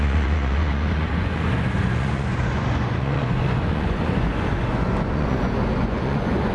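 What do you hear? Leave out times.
Heavy road traffic passing close by: cars, pickups and diesel lorries, with a steady rush of tyres and engines.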